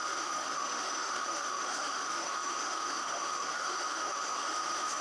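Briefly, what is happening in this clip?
Microcut BNC-6500 heavy-duty flat-bed lathe turning a large metal workpiece: a steady machining whine over a hiss, with faint scattered ticks.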